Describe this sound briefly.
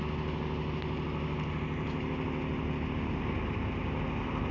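A ship's diesel engine drones steadily, over a constant hiss of wind and water.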